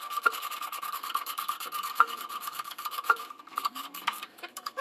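Socket ratchet clicking rapidly and evenly as a bolt is run in, with a few harder clicks.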